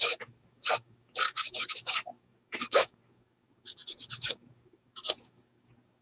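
Hands rummaging among craft tools, a string of short scraping and rubbing rustles.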